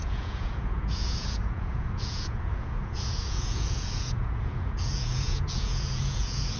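Aerosol spray-paint can spraying in about five hissing bursts with short pauses between, the later bursts longer, over a steady low rumble.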